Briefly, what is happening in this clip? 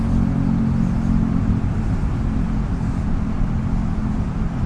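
Low rumble of a motor vehicle's engine running.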